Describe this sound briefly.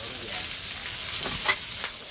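Rats frying in hot oil in a pan: a steady sizzle with scattered sharp clicks and pops.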